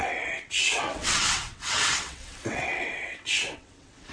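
A man breathing audibly in short, noisy breaths, about one every half second, with a brief pause near the end.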